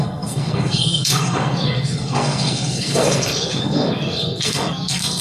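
Marker pen squeaking and scratching on a whiteboard as straight lines are drawn, in short strokes, over a low steady hum.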